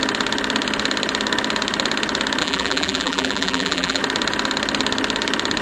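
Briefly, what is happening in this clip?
Film projector running, a rapid, even mechanical clatter.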